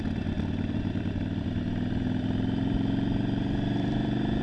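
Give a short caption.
1991 Yamaha Virago 750's V-twin engine, converted to a single carburettor and running poorly, pulling the bike along under way.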